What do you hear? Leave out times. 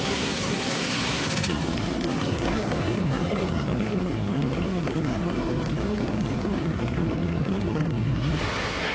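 A Corvette ZR1's V8 and a turbocharged K20 four-cylinder in an Acura RSX, side by side. They cruise at a steady roll speed.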